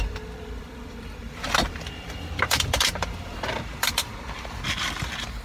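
Small hard objects being handled and rummaged through inside a car, giving about six sharp, irregular clicks and rattles over a low steady rumble.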